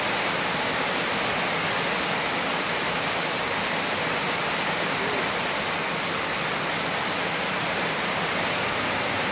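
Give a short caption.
Heavy rain pouring down: a steady, dense hiss of a hard downpour, with water running off the roof edge.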